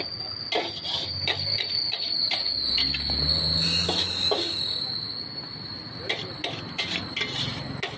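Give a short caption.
Metal spatula clanking and scraping against a wok as noodles are stir-fried, in irregular strokes over a steady high-pitched whine.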